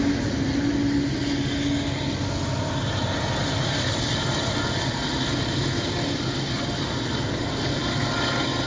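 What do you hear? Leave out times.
Head-end diesel-electric locomotives of a long freight train passing, their engines running with a steady drone and low rumble.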